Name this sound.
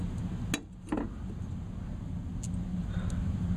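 mower blade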